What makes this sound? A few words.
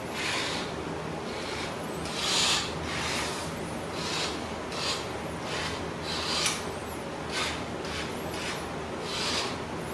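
toy car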